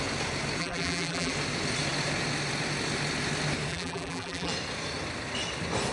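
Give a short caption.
Collection truck's engine running steadily.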